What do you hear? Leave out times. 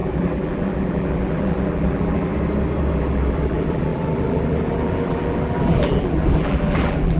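Scania L94UB bus's rear-mounted nine-litre five-cylinder diesel, heard from inside the cabin. The engine note falls as the bus slows.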